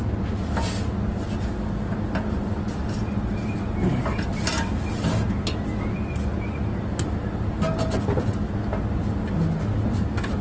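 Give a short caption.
Scattered light clicks and taps of hands handling a truck transmission's plastic electrical connector at its pass-through, over a steady background hum.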